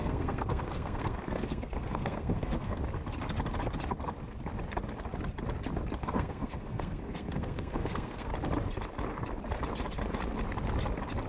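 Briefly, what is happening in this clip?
Wind rushing over the microphone on a moving mountain bike, over a steady low rumble from the tyres on the trail, with many small rattles and knocks from the bike.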